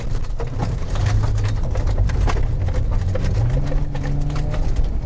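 Volvo 940 rally car's engine heard from inside the cabin on a gravel stage. The engine note drops about half a second in and climbs again from about three and a half seconds in as the car pulls away, with stones and gravel clicking and knocking against the car throughout.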